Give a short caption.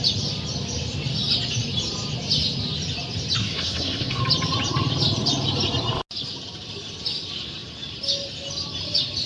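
Many small birds chirping continuously in rapid, high, overlapping chirps, with occasional short whistled and gliding notes. A low steady hum runs underneath.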